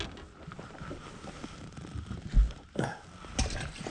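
Handling noises on a fiberglass bass boat's deck: rustling, a low thump about halfway through and a few sharp knocks near the end, around the open livewell hatch.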